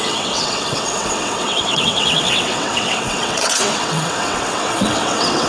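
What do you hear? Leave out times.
Hedgehog eating from an open metal tin of stewed meat: faint chewing and licking.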